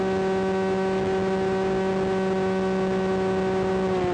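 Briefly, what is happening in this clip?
Electric motor and propeller of a Maxi Swift flying wing, heard from on board, running at a steady high whine.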